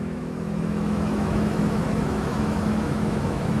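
A motor vehicle's engine running steadily nearby: an even low hum with a broad rush of noise over it.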